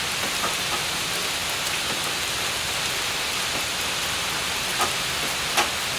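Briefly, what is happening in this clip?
Steady rainfall hissing.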